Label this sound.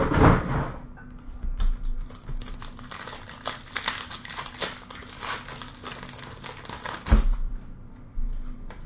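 card pack wrapper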